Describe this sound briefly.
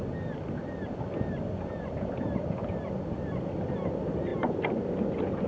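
Steady low rumble of wind on the microphone.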